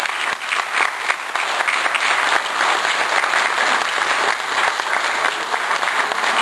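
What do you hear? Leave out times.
Audience applauding.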